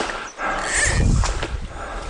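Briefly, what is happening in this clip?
Riverbank ambience: breeze gusting over the microphone in low rumbles.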